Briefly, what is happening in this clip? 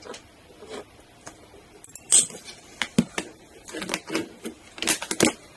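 Side cutters snipping through a power supply's thin DC lead, with handling noise from the cable and a scatter of sharp clicks and snaps.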